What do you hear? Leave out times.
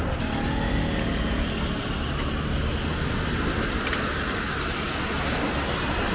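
Road traffic with a steady low rumble.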